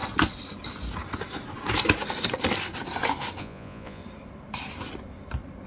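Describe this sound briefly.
Product packaging being opened by hand: tearing, crackling and scraping of paper and plastic in two main bouts.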